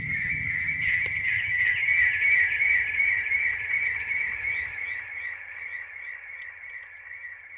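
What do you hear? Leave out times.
Opening of a boom bap beat.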